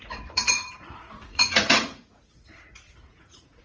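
Metal spoons and chopsticks clinking against ceramic bowls during a meal: a few short clinks in the first two seconds, one ringing briefly, then quieter scraping.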